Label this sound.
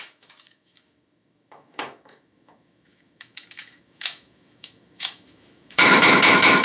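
blank pistol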